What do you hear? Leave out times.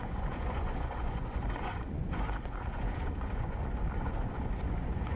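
Mountain bike rolling fast down a gravel track: the tyres rumble on the loose surface, wind buffets the microphone, and the bike gives off scattered short rattles and knocks over the bumps.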